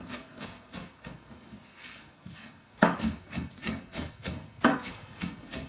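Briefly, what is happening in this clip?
Chef's knife chopping an onion on a plastic cutting board.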